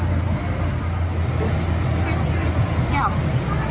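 A steady low rumble with faint background chatter of other people. A short spoken word comes near the end.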